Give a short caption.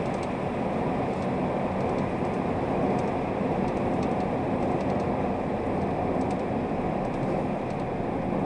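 Metro train running between stations, heard from inside the car: a steady rumble of wheels on rail and traction motors.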